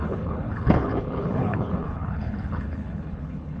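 Low rumbling handling noise on a handheld camera's microphone as the camera is moved about, with a sharp knock about a second in and another near the end.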